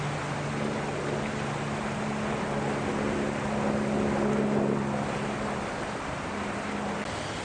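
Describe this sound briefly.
A steady mechanical drone of a few held low tones over a wash of noise.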